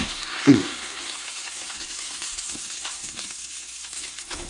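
Hot bacon grease sizzling steadily in a frying pan around a browned roast of black bear as the meat is lifted out, with a loud knock about half a second in and a few light knocks of a fork and cookware later on.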